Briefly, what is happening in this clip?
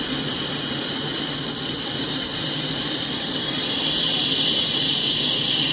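Freight cars rolling past on steel wheels.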